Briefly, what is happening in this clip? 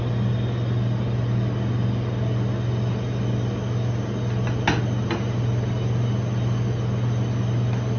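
A metal spatula scraping and rolling ice cream across a frozen steel plate.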